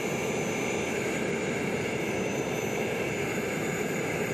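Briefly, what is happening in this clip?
Airbus A380-800 under tow with its main engines shut down: a steady high turbine whine over a rushing noise, growing slowly louder as the aircraft passes close by.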